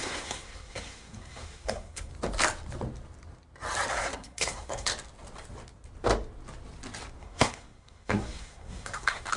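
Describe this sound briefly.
Trading-card packaging being opened by hand: a cardboard mini box torn open and a foil-wrapped pack crinkling and tearing. Many small clicks and taps of hands on the packaging run throughout, with several short rips.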